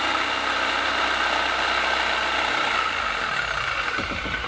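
Electric jigsaw running steadily as its blade cuts through plywood, the level easing slightly near the end.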